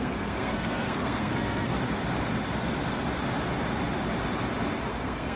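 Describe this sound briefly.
Loud, steady construction-site machinery noise with a high whine above it, so loud that passing cars and trucks can't be heard over it.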